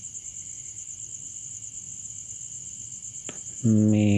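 Steady high-pitched insect chirring in the background. Near the end a man's voice comes in loudly, held on one level pitch, with a faint click just before it.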